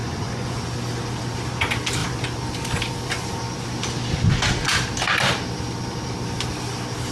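Steady low hum from the aquarium's equipment, with a few faint clicks and then a quick cluster of about four louder sharp sounds around the middle.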